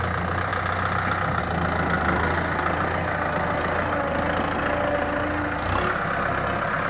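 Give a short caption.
Kubota M6040 SU tractor's four-cylinder diesel engine running steadily while its front blade pushes soil.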